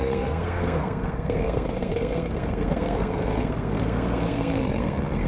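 Suzuki Max 100 single-cylinder two-stroke motorcycle engine running at low trail speed, its revs rising and falling repeatedly with the throttle.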